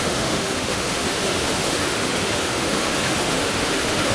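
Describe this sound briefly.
Heavy rain pouring steadily onto a wet concrete yard and leafy plants, a dense, even hiss without a break.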